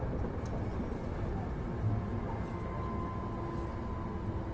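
Hankyu 1000 series electric train running, heard from inside the passenger car: a steady rumble of wheels on rail. A thin, steady whine from its permanent-magnet synchronous traction motors comes in about halfway through.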